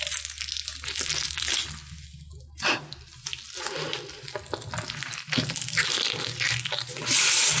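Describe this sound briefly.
Crunching and chewing of Korean fried chicken, with many sharp crackles of the fried crust being bitten.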